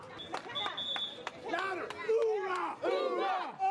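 A crowd of people shouting and cheering together in repeated loud calls, with a brief steady high tone about half a second in.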